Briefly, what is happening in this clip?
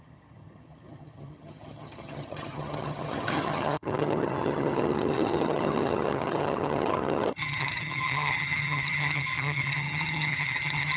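Electric off-road race car with twin 9-inch DC motors driving hard over dirt: rough tyre, gravel and wind noise, with stretches of electric motor whine that climbs in pitch under acceleration. The sound breaks off and changes abruptly several times.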